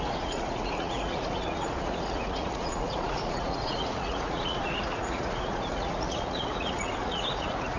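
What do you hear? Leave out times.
Steady wind and road noise from a camera moving along a road, with birds chirping over it in short, irregular calls.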